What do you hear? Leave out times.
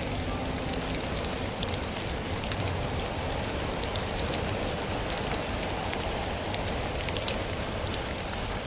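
Wood fire crackling, with scattered sharp pops over a steady hiss like rain.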